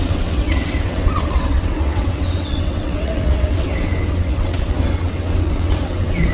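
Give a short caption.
Forest ambience.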